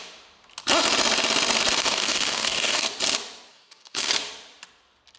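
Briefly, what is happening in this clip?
A compressed-air tool worked in about ten short bursts, each cutting in sharply and dying away.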